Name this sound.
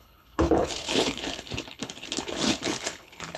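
plastic bag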